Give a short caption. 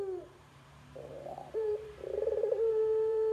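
Barbary dove (domestic ringneck dove) cooing loudly and repeatedly.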